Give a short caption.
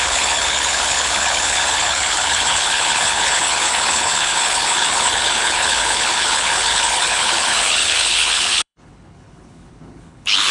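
DYK 1100 W angle grinder running steadily while submerged in a bucket of water, its motor whine mixed with churning, spraying water.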